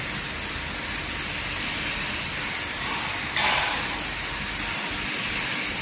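Kewande touchless car wash's overhead spray arm jetting high-pressure water and foam onto a car as it travels around it: a steady spray, with a brief louder surge a little past halfway as the jet swings past.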